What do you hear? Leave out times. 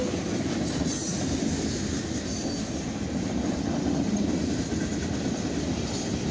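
Mixed freight cars of a BNSF manifest train rolling past: a steady rumble of steel wheels on the rails.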